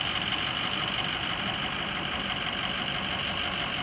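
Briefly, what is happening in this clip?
Ford 6.0L V8 turbo diesel engine idling steadily.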